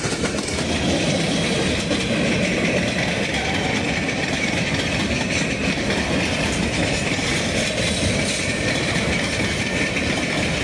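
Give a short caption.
Freight train cars rolling past close by at a steady speed, wheels clattering over the rails. Tank cars, boxcars and centerbeam flatcars go by one after another.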